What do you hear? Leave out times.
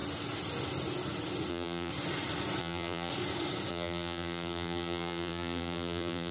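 Palm fruit fritters frying in hot oil in a frying pan: a steady, high, even sizzle.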